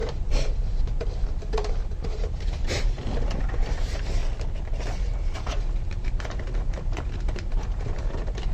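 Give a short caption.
Hard plastic toy blaster parts being handled and fitted together: scattered light clicks, taps and rustles.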